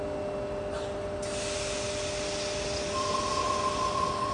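Tangara electric train pulling out of an underground platform. About one and a half seconds in, a hiss of air starts over a constant two-tone hum. About three seconds in, a steady whine sets in as the train begins to move.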